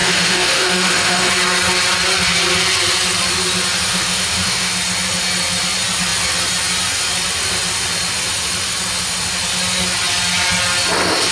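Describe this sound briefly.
Tricopter's three electric motors and propellers buzzing steadily as it hovers low.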